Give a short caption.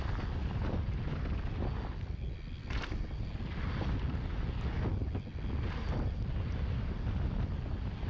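Wind buffeting the camera microphone on a fast mountain bike descent, with tyres rolling over a loose dirt trail. Frequent sharp knocks and rattles come from the bike over bumps.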